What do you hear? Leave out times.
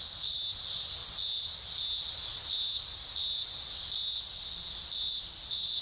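A dense chorus of green grocer cicadas (Cyclochila australasiae), thousands singing at once as a loud, shrill drone.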